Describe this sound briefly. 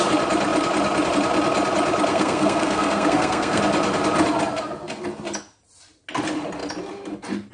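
CNY E960 computerised sewing and embroidery machine stitching an automatic buttonhole on its own, with a steady running hum.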